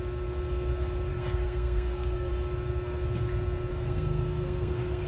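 Steady background hum with one constant tone over a low rumble, with a couple of faint clicks partway through.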